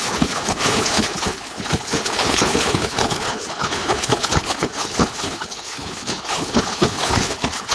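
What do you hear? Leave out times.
Large carp thrashing in shallow water in a tarp-lined boat well: a continual churn of splashing, broken by many sharp slaps of tails and bodies hitting the water.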